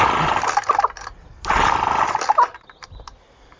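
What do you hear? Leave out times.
Small two-stroke strimmer engine of a Flymo Maxi Trim being pull-started on part choke.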